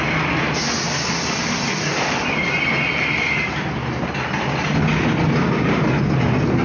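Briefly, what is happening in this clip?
Ghost-train ride car running along its track with a steady rumble and rattle.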